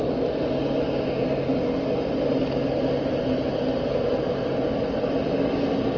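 Jet ski engine running steadily under load, pumping water up the hose that powers a flyboard, a continuous hum with the rush of the water jets beneath it.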